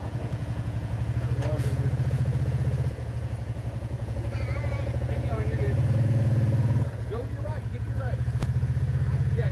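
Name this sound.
UTV engine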